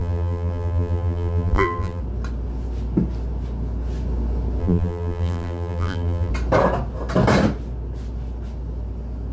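Kitchen utensils and dishes clinking while cake batter is made in a glass bowl. One sharp clink rings briefly about one and a half seconds in, a few light knocks follow, and there is a louder clatter of two bursts around six and a half to seven and a half seconds in.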